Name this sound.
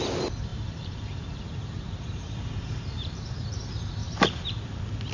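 birds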